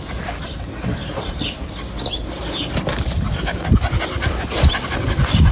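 Goldendoodle puppy panting, with a few faint high chirps and some low thumps near the end.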